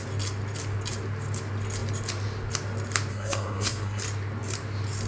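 A hand fish scaler scraping the scales off a raw hilsa in quick, short strokes, about three a second, over a steady low hum.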